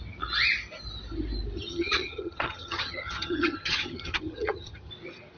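Domestic pigeons cooing softly again and again, with faint short chirps of other birds mixed in.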